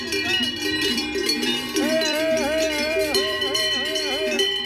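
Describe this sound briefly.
Many cowbells shaken rapidly and ringing without a break, spectators' bells cheering on the racers.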